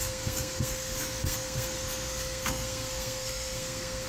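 A rifle suppressor being hand-threaded onto a half-by-28 threaded barrel: faint scraping of metal threads with a few light clicks, over a steady hum.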